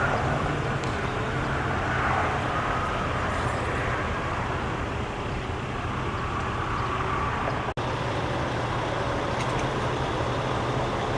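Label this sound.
vehicle engine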